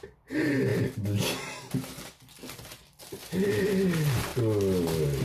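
Aluminium foil crinkling as a foil-wrapped package is unfolded by hand, with a voice sounding over the last two seconds.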